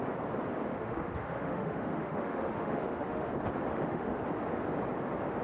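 Steady rush of wind over the microphone.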